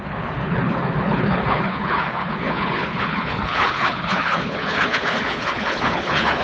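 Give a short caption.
Loud, continuous jet engine noise from a delta-wing fighter jet flying overhead.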